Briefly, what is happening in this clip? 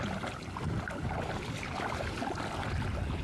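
Shallow floodwater sloshing and splashing as a man wades and works with his hands among rice plants.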